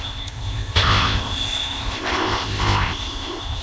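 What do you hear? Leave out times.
FlyWing FW450 V3 electric RC helicopter in hard flight. Its rotors make a steady high whine, and blade noise rises and falls in pitch as it sweeps past several times. It is being flown hard to test whether the quick-release main rotor blades hold.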